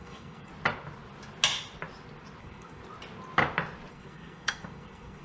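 Metal spoon clinking and scraping against a glass baking dish while ceviche is stirred: several sharp, irregular clinks, about a second apart.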